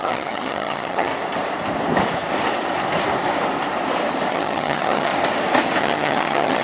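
CFR diesel-hydraulic locomotive hauling a passenger train as it approaches over station trackwork. A steady rumble of engine and wheels, with a few sharp clacks from wheels over rail joints or points, growing slightly louder.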